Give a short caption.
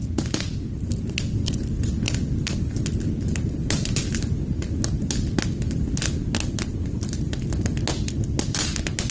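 Wood campfire of burning pallet boards crackling, with irregular sharp pops over a steady low rush from the flames.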